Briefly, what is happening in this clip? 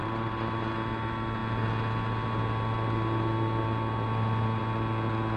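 An RC model airplane's motor and propeller, heard from a camera on board, running at a steady high pitch in flight.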